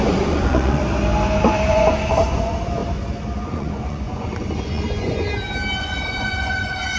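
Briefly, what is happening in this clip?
A passenger train running through a station. A rumble builds, with a rising whine.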